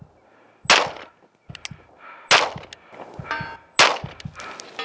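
Three 9mm pistol shots from a Smith & Wesson M&P9 2.0, about a second and a half apart. Each is followed about a second later by a faint metallic ring: the bullet striking a steel silhouette target far downrange.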